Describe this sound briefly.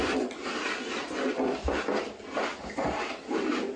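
Several people crunching and chewing Pringles crisps fast: an irregular crackle with a few sharper crunches.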